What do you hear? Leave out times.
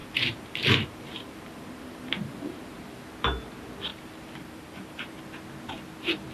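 Slotted spatula scraping under baked oatmeal cookies on a perforated silicone baking mat and lifting them off.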